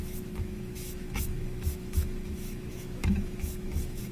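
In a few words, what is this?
scratching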